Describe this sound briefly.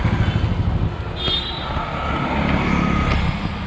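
Busy street traffic: the steady rumble of motor vehicles such as scooters, cars and auto-rickshaws passing close by, with a couple of brief high tones over it.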